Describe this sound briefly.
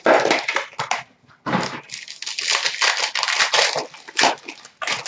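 Trading-card packaging being handled and torn open by hand: irregular crinkling and tearing of wrappers and cardboard.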